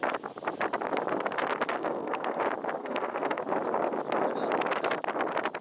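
Wind buffeting the phone's microphone: a loud, ragged rushing noise with irregular gusty spikes.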